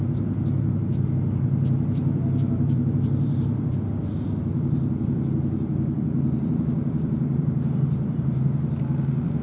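Steady low mechanical hum, like a running engine or motor, with faint high ticking about three times a second.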